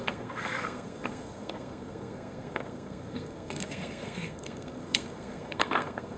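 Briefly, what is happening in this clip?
Scattered small plastic clicks and taps, with two brief soft scrapes, from gel polish bottles, brush caps and a nail-tip swatch stick being handled on a tabletop.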